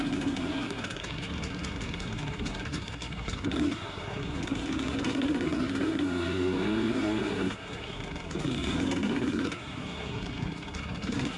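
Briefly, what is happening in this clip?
Dirt bike engine revving in repeated short bursts and dropping back, the pitch climbing and falling with the throttle.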